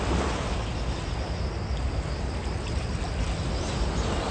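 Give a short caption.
Steady rushing background of sea waves on a rocky shore mixed with wind, with a low rumble on the microphone.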